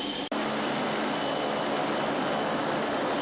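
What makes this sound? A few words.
helicopter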